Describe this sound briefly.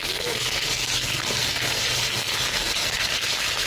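Battered chicken pieces deep-frying in hot oil in a steel karahi.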